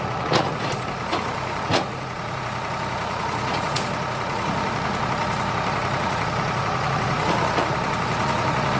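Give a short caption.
Ford 555 backhoe's engine running steadily as the bucket and hydraulic thumb grab and drag brush.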